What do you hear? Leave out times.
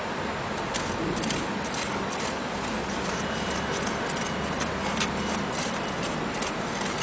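Lining rammer compacting dry refractory ramming mix for an induction furnace lining: a steady machine noise.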